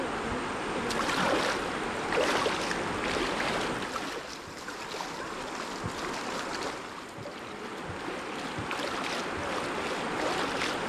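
River water rushing and splashing around the tubers, with louder splashes about one and two seconds in.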